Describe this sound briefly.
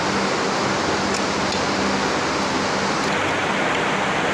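Steady fan-like hiss with a low hum.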